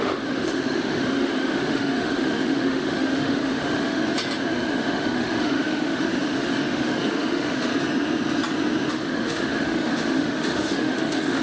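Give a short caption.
Steady roar of a commercial gas wok range, with metal ladles clanking against the woks now and then.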